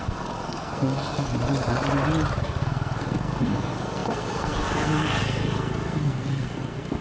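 Steady road and wind rumble from an electric bicycle riding over a rough dirt road. A man's voice faintly hums a tune in places.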